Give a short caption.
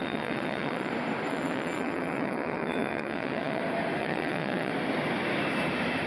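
Steady, unbroken rushing noise with no distinct events.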